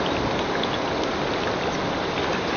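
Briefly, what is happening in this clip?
A surface lure being reeled across a pond, its blade churning and spattering the water in a steady hiss.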